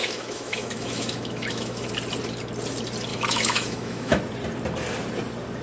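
Distilled water mixed with rubbing alcohol poured from a plastic gallon jug, trickling and dripping faintly over a telescope mirror in a plastic dish rack, with a brief louder splash about three and a half seconds in. The pour stops about four and a half seconds in.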